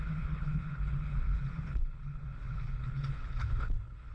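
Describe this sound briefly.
Nissan Terrano's engine running as the 4x4 drives over a rough gravel track, heard from outside the driver's window with wind on the microphone.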